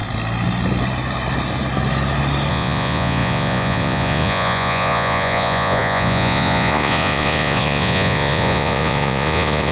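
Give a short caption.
Kubota M6040SU tractor's four-cylinder diesel engine running steadily under load while its rear rotary tiller churns wet paddy mud, gradually getting louder as it comes closer.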